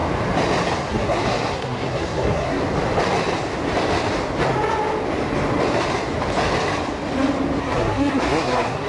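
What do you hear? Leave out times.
Union Pacific freight train of autorack cars rolling past at close range: a loud, steady rumble of steel wheels on rail, broken by a constant run of clicks and clacks as the wheels pass over rail joints.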